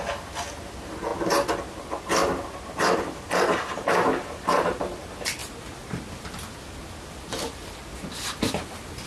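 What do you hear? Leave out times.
Scissors cutting fiberglass cloth: a series of short, uneven snips in runs with brief pauses, as the cloth is trimmed to fit a surfboard for a laminated patch.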